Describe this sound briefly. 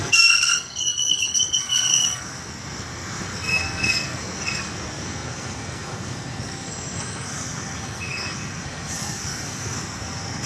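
Container wagons and a CC 201 diesel-electric locomotive (GE U18C) rolling slowly past close by while shunting, with a steady rumble of wheels on the rails. Several short, high squeals come from the wheels.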